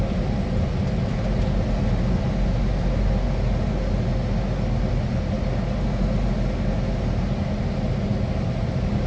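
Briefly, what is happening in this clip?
Steady engine and road rumble heard from inside a moving vehicle's cab while driving at a constant pace.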